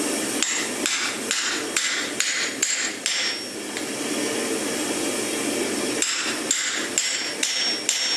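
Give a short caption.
Hand hammer striking red-hot axe steel on an anvil in runs of quick ringing blows with pauses between.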